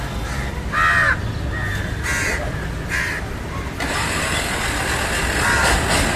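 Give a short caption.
Crows cawing: a handful of short caws scattered through, over a steady low background rumble.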